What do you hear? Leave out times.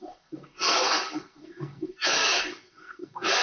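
A person blowing by mouth into the valve of an inflatable raft.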